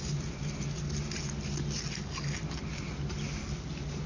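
A goat grazing close up, tearing and chewing grass: a scatter of small crisp rips and clicks, busiest near the middle, over a steady low hum.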